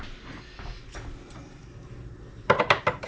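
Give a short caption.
Light metallic clinks and clicks of a tempered steel knife blade held in pliers being handled at a kitchen sink: a few scattered clicks.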